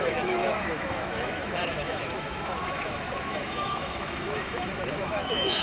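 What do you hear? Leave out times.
Hubbub of many voices in a tournament hall.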